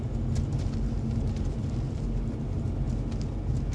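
Steady low rumble of a car being driven, heard from inside the cabin: engine and road noise, with a few faint scattered ticks.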